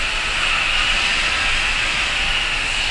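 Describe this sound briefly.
Steady low hiss of background noise.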